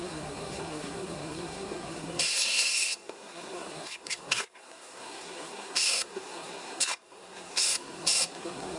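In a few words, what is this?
cordless drill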